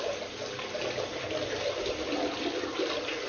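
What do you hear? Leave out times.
Toilet flushing.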